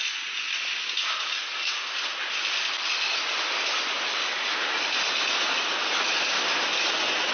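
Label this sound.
freight train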